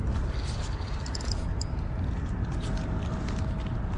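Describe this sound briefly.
Wind buffeting the camera microphone in a steady low rumble, with scattered clicks and scrapes as a landing net and a spinning rod and reel are handled.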